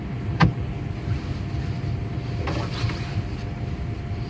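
Car running at low speed, a steady low rumble heard from inside the cabin, with one sharp click about half a second in.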